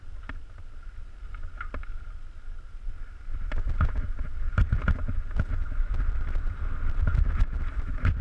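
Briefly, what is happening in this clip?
Mountain bike descending a rough dirt trail: wind rumbling on the helmet-mounted action camera, with frequent knocks and rattles as the bike goes over bumps.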